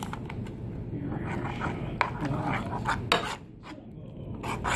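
A metal spoon stirring mushrooms in a cream sauce in a frying pan, scraping against the pan, with a few sharp clinks of spoon on pan in the second half.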